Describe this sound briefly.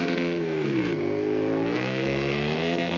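Motorcycle engine revved hard and held high during a burnout, the rear tire spinning in place.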